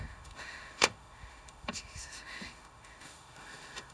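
A few light clicks and knocks from a car's wiper motor and its metal bracket being worked into place against the bulkhead, with one sharp click about a second in.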